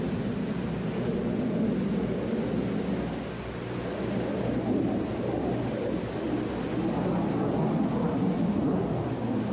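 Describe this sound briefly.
Wind buffeting the microphone in slow, surging gusts over the steady drone of a 1999 Carver 504 motor yacht's twin engines and the rush of its wake as the boat runs underway.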